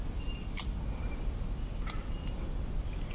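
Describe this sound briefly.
Four sharp clicks of wood knocking on wood.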